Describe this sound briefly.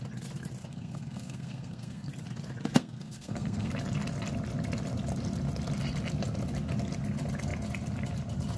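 Thick beef rendang sauce simmering and being stirred in a stainless steel pot with a wooden spatula. There is a steady low bubbling and scraping, with a few sharp knocks of the utensils against the pot.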